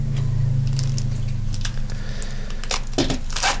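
Plastic wrapper of a baseball card pack being torn open and crinkled by gloved hands: scattered crackles from about a second in, thickest near the end, over a low steady hum.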